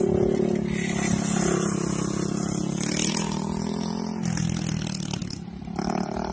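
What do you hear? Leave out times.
Go-kart engine running steadily as the kart laps the skidpad circle.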